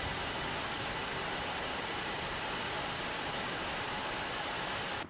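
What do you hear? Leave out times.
F/A-18 jet engines running steadily.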